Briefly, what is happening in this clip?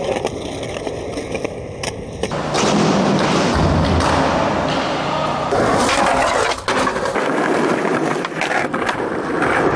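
Skateboard wheels rolling on hard ground, broken by repeated sharp clacks of the board popping and landing.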